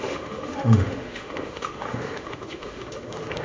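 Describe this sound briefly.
A ladle stirring goat curry in an open aluminium pressure cooker: scattered clinks and scrapes against the pot, with the wet slop of the thick gravy.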